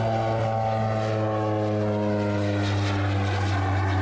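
A North American OV-10 Bronco flying past, its twin turboprop engines and propellers making a loud, steady hum whose pitch falls slowly as the aircraft goes by.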